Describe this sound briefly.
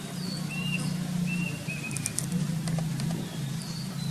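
Birds calling.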